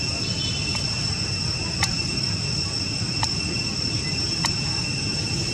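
Insects droning: a steady, unchanging high hum in two tones over a low rumble, with a sharp click about every second and a half.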